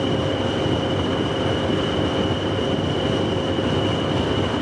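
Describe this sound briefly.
Railway locomotive running while standing: a steady rumble with a constant high-pitched whine, broken by a few short hisses.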